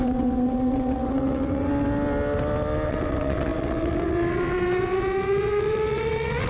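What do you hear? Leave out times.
Sport motorcycle engine running hard on track, heard from the tail of the bike over wind rush. Its pitch rises and dips through the corners.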